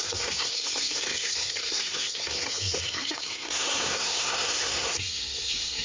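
Buffalo leg pieces sizzling in hot oil and onions in an aluminium pressure cooker, with small knocks as pieces are dropped in. The sizzle grows louder for a second or so about three and a half seconds in, then drops off suddenly.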